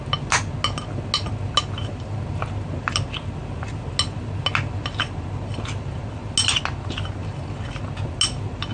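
A metal spoon stirring a cornstarch slurry in a white bowl, clinking and tapping against the bowl's sides in irregular sharp clicks, a few of them louder.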